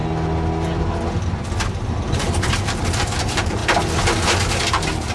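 Ford Anglia rally car's engine running hard, heard from inside the cabin, with its note steady at first, falling back through the middle and picking up again near the end. From about two seconds in, a dense clatter of clicks and knocks as the car runs over rough gravel.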